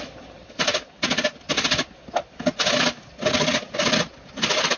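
Lemon rubbed up and down the fine teeth of a stainless steel box grater to take off the zest: a series of short rasping strokes, about two to three a second, each with a fine rapid stutter.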